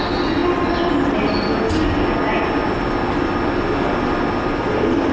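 Steady hum and rumble of a Toei 10-000 series subway train standing at an underground platform before departure, with a short sharp click about one and a half seconds in.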